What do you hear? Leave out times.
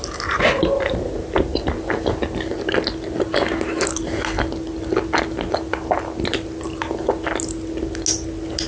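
Close-miked eating sounds of chicken curry with puri: irregular chewing and biting, with many short wet clicks and smacks, over a faint steady hum.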